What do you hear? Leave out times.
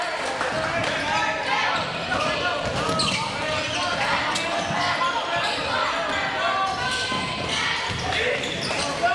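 Basketball game in a gymnasium: a ball dribbling and bouncing on the hardwood court among spectators' voices and shouts.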